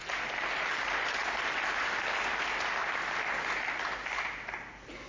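Audience applauding, starting at once, holding steady, then dying away near the end.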